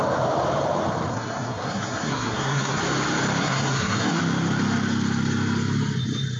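Motorcycle traffic on the road, picked up through a video-call microphone: a steady engine hum with road noise, easing off toward the end.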